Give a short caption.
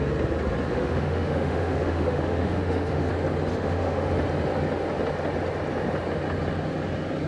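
Heavy diesel earthmoving machinery running steadily.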